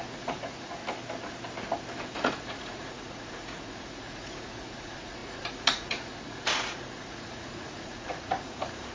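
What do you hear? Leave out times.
Hex screwdriver undoing small screws from a Bang & Olufsen Beosound 3000's surround, with scattered light clicks and ticks of metal on metal and plastic.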